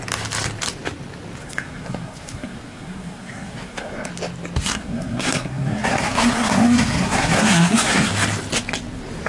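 A person chewing a mouthful of cheeseburger close to the microphone, with many small mouth clicks and the chewing getting louder for a few seconds past the middle.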